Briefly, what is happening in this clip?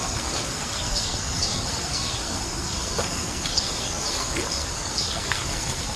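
Outdoor lakeside ambience.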